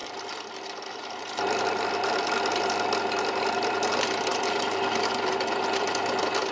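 Drill press motor running steadily, then louder and rougher from about one and a half seconds in as the bit bites into the lid and mills out a coin slot.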